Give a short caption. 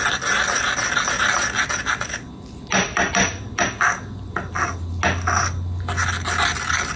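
Ceramic pestle grinding and rubbing a cream-and-powder mixture round a ceramic mortar, in spells of scraping with short pauses, as the powder is triturated into the cream base. There are a few sharp knocks of pestle on mortar.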